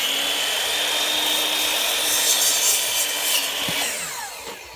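Electric compound miter saw running at full speed with a steady high whine, its blade cutting through whole whitefish. A little under four seconds in it is switched off and winds down in a falling whine.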